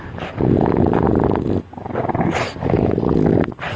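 A dog growling low in two long growls, each lasting about a second, with a short pause between them.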